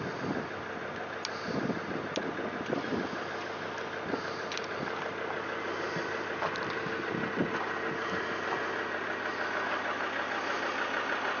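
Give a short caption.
A vehicle's engine idling steadily.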